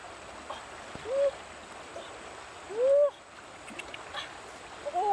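White domestic duck, held in a person's arms, giving three short calls that rise and fall in pitch, over the steady rush of a river.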